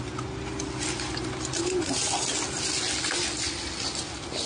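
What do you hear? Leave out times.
Bumblebees buzzing around their opened nest in a wooden nest box, a faint steady hum, with light rustles and clicks as the box is handled and tilted over dry leaves.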